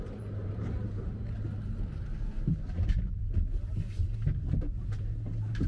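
Detachable gondola station machinery: a steady low hum from the drive and the tyre conveyors that move the cabins through the station. From about three seconds in, short knocks and clicks come at irregular intervals as cabins roll through.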